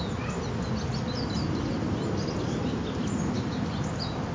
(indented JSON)
{
  "title": "Mountain blvd. sound",
  "date": "2010-03-17 04:45:00",
  "description": "Mountain blvd. ambience with dogs, birds, rooster, kids from day care, airplanes, cars and the bees in the cherry tree",
  "latitude": "37.79",
  "longitude": "-122.18",
  "altitude": "87",
  "timezone": "US/Pacific"
}